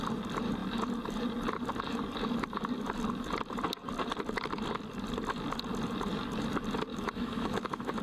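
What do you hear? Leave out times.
Mountain bike ridden fast over a forest track: a continuous rush of wind and tyre noise, with constant small rattles and knocks from the bike over the bumps.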